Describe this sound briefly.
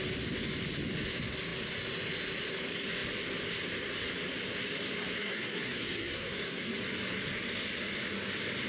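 Model helicopter's Jakadofsky 5000 gas turbine and main rotor spooling up on the ground.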